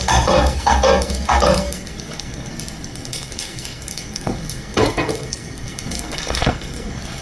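Pastry brush swept quickly back and forth over an oiled, heated non-stick frying pan, a rapid run of short scraping strokes that stops about one and a half seconds in. Later come two light knocks.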